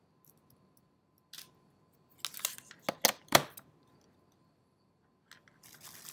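Packing materials and cables being handled on a table: a quick cluster of sharp knocks and rattles around three seconds in, then plastic bags crinkling for the last couple of seconds.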